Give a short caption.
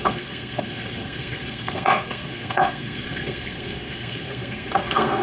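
Kitchen knife chopping sliced mushrooms on a plastic cutting board in a rough chop: about half a dozen sharp knocks of the blade on the board at uneven intervals, over a steady background hiss.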